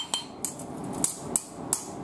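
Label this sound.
hammer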